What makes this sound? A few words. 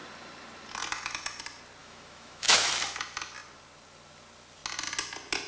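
tram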